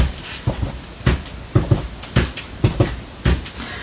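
Small clear-block stamp tapped on an ink pad and pressed onto cardstock over and over: light, uneven taps, about two a second.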